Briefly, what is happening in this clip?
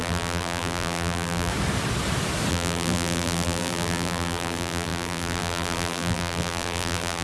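Ocean surf breaking on a rock breakwater and washing in over the sand, with wind buffeting the microphone.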